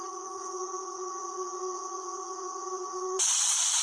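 Analog TV station sign-off test tone over colour bars: one steady, unchanging tone. About three and a half seconds in it cuts off suddenly and gives way to the hiss of off-air TV static.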